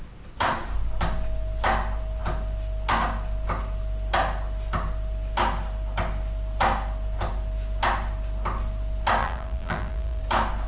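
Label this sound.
clock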